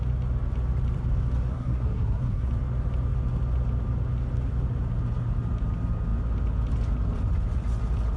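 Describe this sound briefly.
Toyota HiAce van driving, heard from inside the cabin: a steady low engine and road rumble whose engine note shifts a few times.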